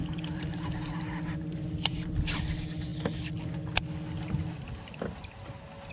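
Electric bow-mount trolling motor humming steadily, stopping about four seconds in, with small clicks of a baitcasting rod and reel and a short swish about two seconds in.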